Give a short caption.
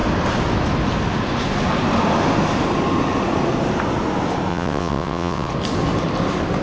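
Steady, loud rumble of a turboprop airliner's engine running, with a faint, even whine over it.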